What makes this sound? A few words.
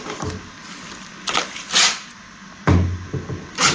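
impact driver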